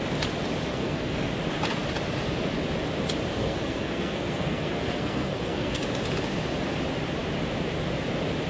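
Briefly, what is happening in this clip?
Steady rush of flowing river water, even and unbroken, with a few faint light clicks.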